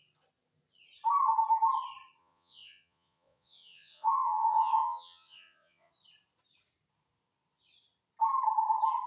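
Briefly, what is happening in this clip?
Zebra dove cooing.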